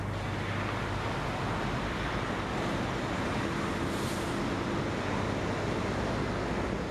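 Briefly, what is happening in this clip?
Highway traffic on wet pavement: a steady hiss of tyres with the low drone of a Kenworth T700 tractor-trailer's diesel engine as it rolls past.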